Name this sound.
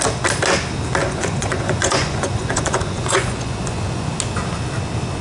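screwdriver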